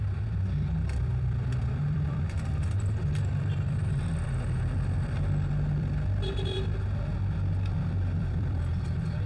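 Jeepney's diesel engine running loud and steady, heard from inside the cab, its low drone stepping up and down in pitch as the speed changes; a brief higher beep about six and a half seconds in.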